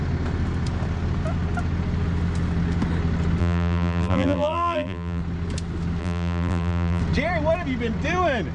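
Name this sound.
vehicle engine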